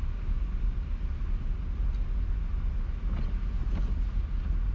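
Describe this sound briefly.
A car driving, a steady low rumble of tyres and engine on the road with a few light clicks.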